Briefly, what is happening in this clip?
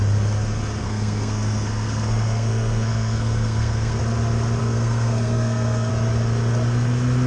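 Chevrolet Niva's four-cylinder engine running under load at steady revs as the car works in a deep, icy puddle.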